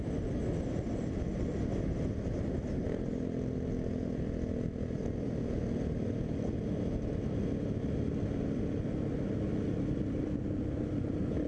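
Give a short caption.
Suzuki DR-Z250's single-cylinder four-stroke engine running at a steady cruising speed.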